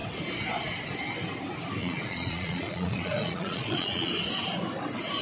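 High-pressure hot water jet machine running, a steady noisy hiss of hot water spraying into a stainless steel tank.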